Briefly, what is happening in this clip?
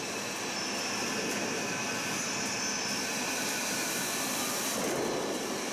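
Step tile roll forming machine running, with its gearbox-driven roller stations and decoiler feeding steel roofing sheet through.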